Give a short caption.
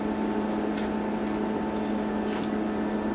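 Class 158 diesel multiple unit's underfloor diesel engine idling steadily, heard from inside the carriage.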